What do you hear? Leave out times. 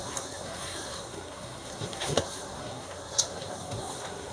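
A cat eating dog food from a stainless steel bowl: a few scattered sharp crunches over a steady hiss.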